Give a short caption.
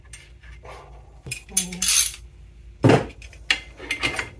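Metal clinks and scrapes of a Wilwood four-piston brake caliper being set over the rotor and its steel mounting bolts being fitted by hand.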